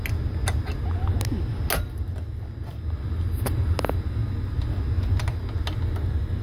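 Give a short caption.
Sharp clicks and light scraping of Class CC cartridge fuses being snapped into the metal fuse clips on an ABB VFD's fuse board, replacing blown fuses. A few single clicks are scattered through, over a steady low hum.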